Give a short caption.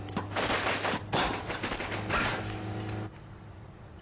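A rapid volley of gunshots, with glass breaking, over a BMW X5 SUV's engine running.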